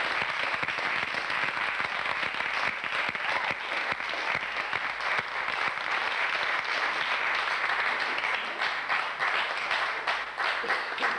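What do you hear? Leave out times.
Theatre audience applauding: a full burst of clapping that breaks out at once, holds steady.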